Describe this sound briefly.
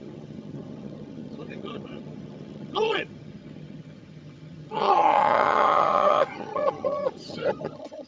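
Wind rumbling on the microphone.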